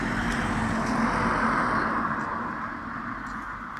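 A car passing along the street, its tyre and engine noise swelling to a peak about one and a half seconds in, then fading away.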